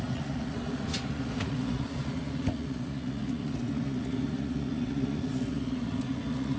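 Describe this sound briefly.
A steady low mechanical hum, with scattered light clicks and taps from hand work on the furnace's sheet-metal burner assembly.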